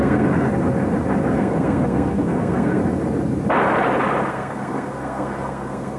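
Steady low roar of a C-130 Hercules' turboprop engines and rushing air during a low-altitude parachute extraction drop, with a steady low hum under the noise. About three and a half seconds in, a sudden louder rush of noise comes in and fades over the next couple of seconds.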